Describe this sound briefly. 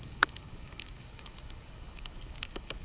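Light rain.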